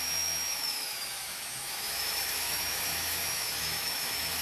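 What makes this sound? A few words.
power tool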